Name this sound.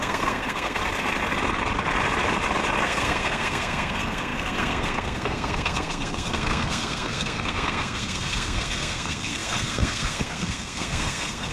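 bike brakes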